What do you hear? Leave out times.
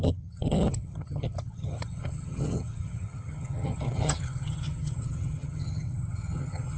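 A steady low rumble runs throughout, with small irregular clicks and wet sucking sounds from a long-tailed macaque sucking fruit juice from a carton held to its mouth.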